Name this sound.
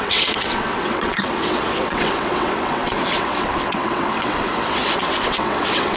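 sewing machine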